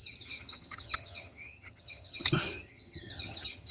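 Small birds chirping steadily in the background. Sharp crackles of adhesive tape being pulled off a small tin can come about two seconds in and louder near the end.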